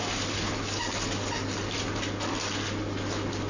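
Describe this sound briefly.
A dog moving about close by, with scattered light clicks and rustling.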